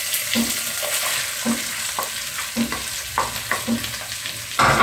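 A wooden spatula stirring and scraping sauced chicken frying in a non-stick pot, in short strokes about twice a second over a faint sizzle. Near the end comes a louder scraping clatter as sliced onions are pushed out of a bowl into the pot.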